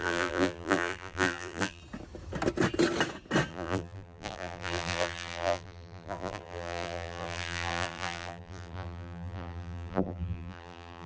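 Metal camping cookware clattering and clinking as a hand rummages through it in a plastic crate, followed by rustling as packages are pulled from a shelf, and a single sharp knock near the end.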